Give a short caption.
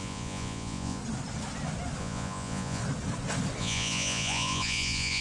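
A swinging amusement-park ride in motion, with low rumble from wind and the ride throughout.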